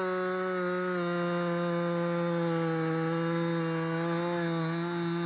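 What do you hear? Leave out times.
Husqvarna two-stroke chainsaw running at high speed in a big oak.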